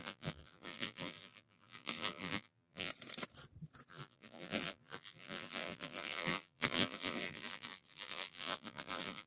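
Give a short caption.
Clear plastic packing bags crinkling and rustling in the hands in an irregular run of close, sharp crackles, with fuse-bead keychains being handled and slipped into them.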